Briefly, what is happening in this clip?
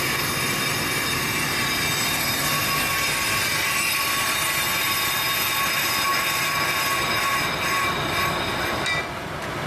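Pro-Cut on-car brake lathe machining a truck's brake rotor: the cutting tips scrape the spinning rotor with a steady high-pitched squeal over the lathe motor's hum.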